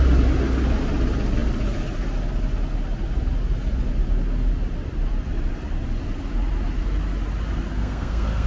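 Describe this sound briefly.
City street traffic with a heavy vehicle's engine passing close.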